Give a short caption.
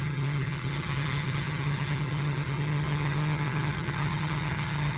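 BMW R80RT's air-cooled flat-twin engine running at road speed.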